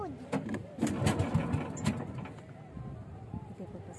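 The engine of a bangka outrigger boat starting up, a louder rumbling stretch with a few clicks beginning about a second in, with voices around it.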